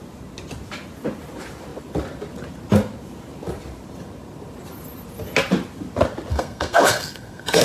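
Light handling sounds of trading cards and a cardboard card box on a tabletop: scattered soft clicks and taps, one sharper knock about two and a half seconds in, and a cluster of clicks and rustles near the end as the plastic-wrapped mega box is picked up.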